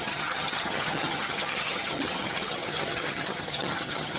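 Chicken in a thick masala sizzling steadily in a nonstick pan as it is fried uncovered, stirred with a wooden spatula that knocks softly against the pan a few times.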